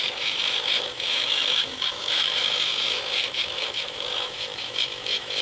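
Small hobby servos of an Arduino pan-and-tilt light tracker whirring faintly in many short, jerky bursts as they swing the sensor head left, right, up and down.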